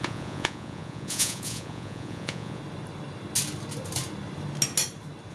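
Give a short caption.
Metal tongs clicking and tapping against a plate and aluminium foil as pieces of fried beef are moved, a handful of separate sharp taps. Past the two-thirds mark this gives way to aluminium foil crinkling steadily as it is folded and wrapped around the meat.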